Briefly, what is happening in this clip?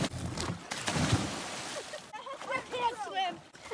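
A child sliding down a corrugated half-pipe slide, a rumble with an excited shout.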